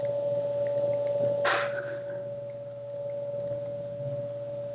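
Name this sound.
tone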